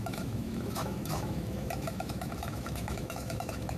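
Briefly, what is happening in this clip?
Chicken stirred in a wok of simmering honey and soy caramel sauce: a utensil clicking and scraping irregularly against the pan over a steady sizzle.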